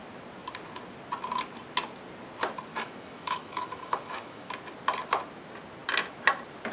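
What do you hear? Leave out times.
Sharp metal-on-metal clicks and taps as hold-down clamps and parallels are seated and tightened in a metal shaper's vise.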